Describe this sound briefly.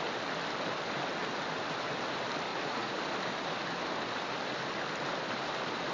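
Steady rushing of flowing water, even and unbroken.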